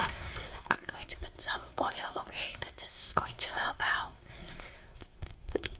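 A woman whispering softly close to the microphone, with hissing sibilants and a few small clicks scattered through; it fades toward the end.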